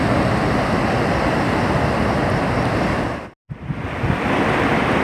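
Small waves washing onto a sandy beach, a steady noise of surf that cuts out abruptly for a moment about three and a half seconds in, then resumes.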